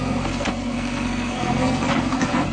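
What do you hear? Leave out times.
JCB 3DX Xpert backhoe loader's 49 hp diesel engine running steadily while the backhoe digs.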